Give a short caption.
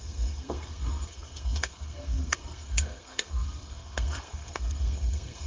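Metal spoon stirring chicken, potato and tomato curry in an iron kadai.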